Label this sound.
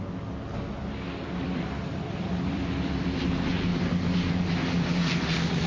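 airplane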